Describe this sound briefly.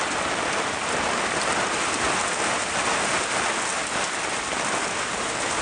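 Torrential cloudburst rain falling on a moored sailboat and the harbour water around it, heard from under the boat's canvas cover: a loud, steady hiss of countless drops.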